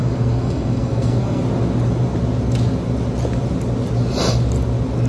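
A steady low mechanical hum, with faint ticks and a short hiss about four and a half seconds in.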